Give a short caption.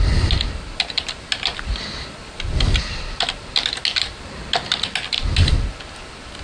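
Computer keyboard being typed on in short bursts of quick key clicks with pauses between them.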